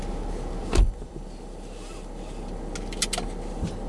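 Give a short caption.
Mercedes-Benz GL-Class 4x4 running at idle, a steady low hum heard from inside the cabin.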